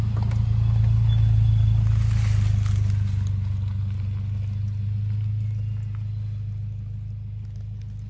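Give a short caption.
2013 Subaru Outback driving past on a dirt track.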